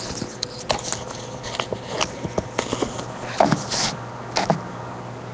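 Handling noise from a phone being moved and set in place: a run of irregular clicks, taps and knocks, the loudest about two-thirds of the way through, over a faint steady hum.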